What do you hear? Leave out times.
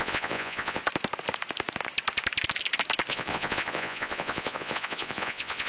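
Japanese house bat (Pipistrellus abramus) echolocation calls made audible.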